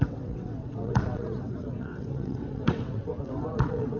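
A volleyball being struck by hand during a rally: four sharp hits, the loudest about half a second in, over a steady babble of crowd voices.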